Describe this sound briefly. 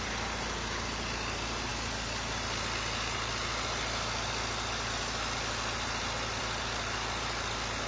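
Fire truck engine running at a steady speed with a constant low hum, driving its pump to feed the fire hoses.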